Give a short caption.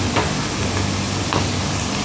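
Potato pieces frying in hot oil in a pan: a steady sizzle with sharp pops of spattering oil.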